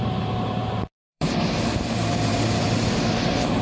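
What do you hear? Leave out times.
Diesel engine of a New Holland tracked combine harvester running steadily under load, with a deep even hum.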